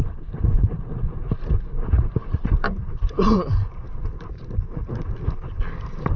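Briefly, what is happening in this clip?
Wind and water noise aboard a small fishing boat at sea.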